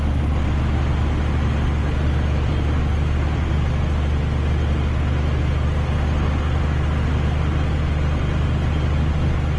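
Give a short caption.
Semi truck's diesel engine running steadily under way, a constant low drone with road noise over it.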